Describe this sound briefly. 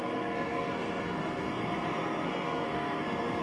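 Airbus A320's jet engines at takeoff power, heard from inside the cabin during the takeoff roll: a steady whine of several tones over an even roar.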